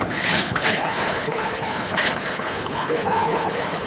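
A duster rubbing across a whiteboard, wiping off marker writing, with a few brief faint squeaks.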